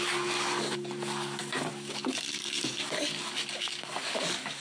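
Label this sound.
acoustic guitar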